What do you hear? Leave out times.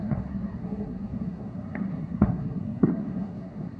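Aerial fireworks bursting about a mile off: an irregular string of bangs and pops over a continuous low rumble.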